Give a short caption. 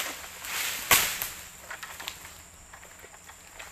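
Egrek, a sickle on a long pole, cutting oil palm fronds: a series of sharp cracks as the blade pulls through the frond stalks.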